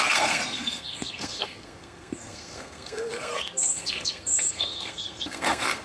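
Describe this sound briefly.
Small birds chirping on and off, with a knife and metal spatula scraping and knocking against a metal baking tray as a baked cheese-topped bread roll is cut.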